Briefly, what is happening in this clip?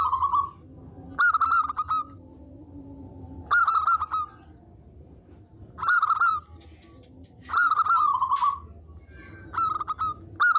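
Zebra dove (local perkutut) singing vigorously: loud phrases of quick, staccato cooing notes, repeated over and over with short pauses between them.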